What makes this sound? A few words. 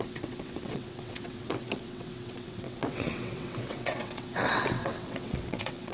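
plastic toys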